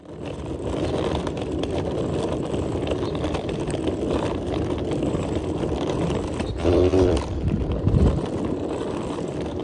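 Hard-shell suitcase wheels rolling over pavement with footsteps and street noise, a steady rattling hiss, with a brief pitched sound about six and a half seconds in. Near the end it cuts to a bus's low engine rumble.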